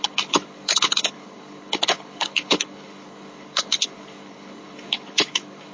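Computer keyboard keys being typed: faint, irregular clicks in short clusters of a few keystrokes, with pauses between them.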